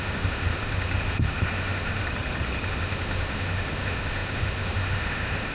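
Westerly Centaur's small inboard diesel running steadily, a low even hum under sail, with one sharp knock about a second in.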